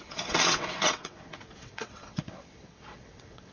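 Hand handling of tools and their packaging at a shelf: a short rustle about half a second in, a smaller one soon after, then scattered light clicks and ticks.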